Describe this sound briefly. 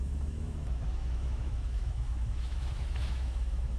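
Mitsubishi L300 Delica van driving uphill on a dirt four-wheel-drive track: a steady, heavy low rumble of engine and running gear under an even noisy hiss.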